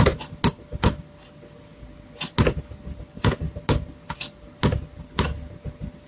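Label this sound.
clicks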